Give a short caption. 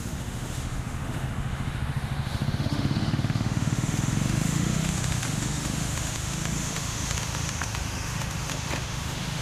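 Small ground firework, a crackling spinner, burning on the ground after its fuse is lit: a steady rushing hiss of sparks.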